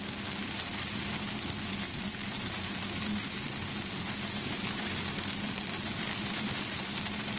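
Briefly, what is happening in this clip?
Heavy rain falling on a moving Volvo S90, heard from inside the cabin as a steady hiss, over a steady low hum of tyres and engine on the wet road.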